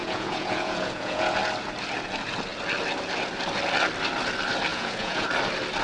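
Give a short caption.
Offshore racing powerboats' engines running at speed as the boats pass, a steady drone mixed with rushing water and spray.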